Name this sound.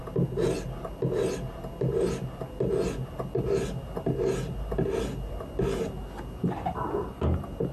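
sharpening stone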